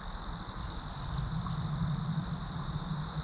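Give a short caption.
Steady outdoor chorus of insects, a continuous high-pitched trilling at several pitches at once.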